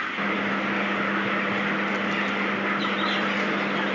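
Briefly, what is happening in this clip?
A large flock of broiler chickens calling all at once, a dense, even chatter.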